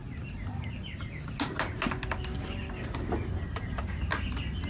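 A few sharp clicks from handling the motorcycle's parts and switches, the loudest about one and a half seconds in, over a faint low hum, with birds chirping faintly in the background.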